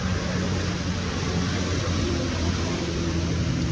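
Steady background noise: an even hiss with a low, constant hum underneath, and no animal calls standing out.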